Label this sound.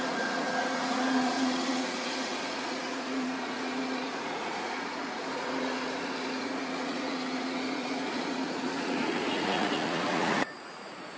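truck engine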